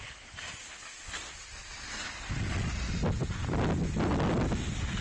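Wind buffeting the microphone of a camera moving down a snow slope, with the hiss of snow scraping under a board. It turns louder and rumbling from about halfway through.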